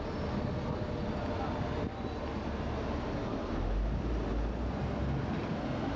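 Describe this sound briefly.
Busy street traffic: a diesel delivery truck and the Lamborghini Gallardo LP570-4 Superleggera's V10 engine running at low speed.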